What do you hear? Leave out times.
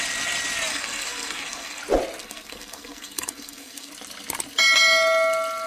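A small electric motor driving a toy water pump whines steadily at a high pitch.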